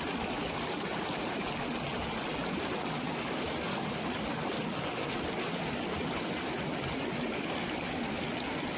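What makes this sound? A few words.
stream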